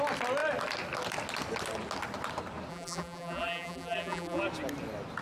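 A small group of spectators clapping, with voices calling out. The clapping dies away about two seconds in, leaving a few scattered voices.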